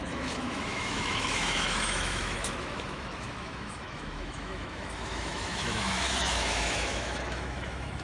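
Road noise heard from inside a moving car: a steady low rumble of engine and tyres with a hiss of wind and traffic, swelling twice, about two seconds in and again around six to seven seconds.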